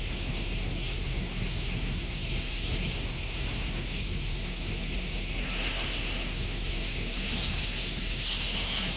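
TIG (gas tungsten arc) welding arc burning on steel under argon shielding gas: a steady hiss over a low hum, with a few faint clicks near the end.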